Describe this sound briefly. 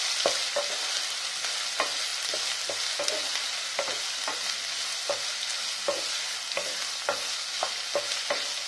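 Freshly added chopped onions sizzling in hot oil in a nonstick pan.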